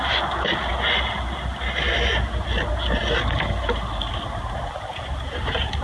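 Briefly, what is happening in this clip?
Thoroughbred gelding trotting on a sand arena: soft, irregular hoofbeats in the sand.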